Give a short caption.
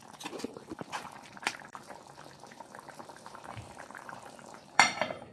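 Curry chicken bubbling at a simmer in a large aluminium pot, with a metal spoon clinking against the pot a few times.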